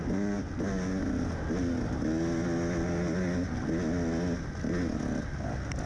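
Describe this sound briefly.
Dirt bike engine ridden along a trail, revving up and down as the rider works the throttle and gears, its pitch rising and falling again and again.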